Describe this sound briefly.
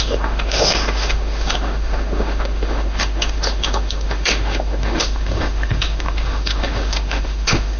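People eating snail curry: chewing and mouth sounds with many sharp clicks and smacks at irregular intervals, over a steady low hum.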